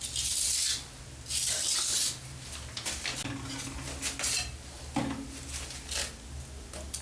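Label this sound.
putty knife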